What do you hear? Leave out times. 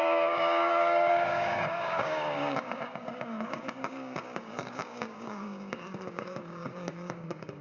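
BMW E30 M3 rally cars driven hard on a stage: the engine holds high revs.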